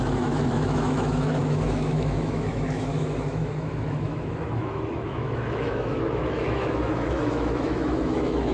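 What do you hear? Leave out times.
A field of asphalt Modified race cars running their V8 engines hard around the oval.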